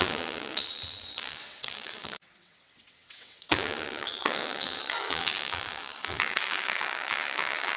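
Table tennis rally: the celluloid ball clicking off the bats and the table, echoing in a large hall. The sound comes in two stretches, the second one longer, and each cuts off suddenly.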